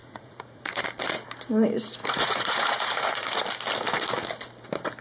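Foil blind-bag packet crinkling and rustling in the hands as it is handled and opened, starting about half a second in and thickening into continuous crinkling through the middle.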